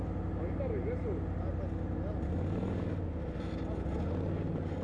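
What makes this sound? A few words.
ATV engine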